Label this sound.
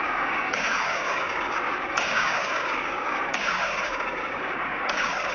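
rocket launcher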